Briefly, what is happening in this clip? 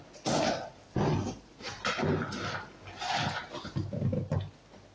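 Corrugated cardboard box being opened by hand.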